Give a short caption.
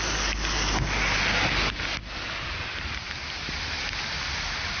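Steady heavy rain falling, with wind rumbling on the microphone. The sound is broken by a few abrupt cuts.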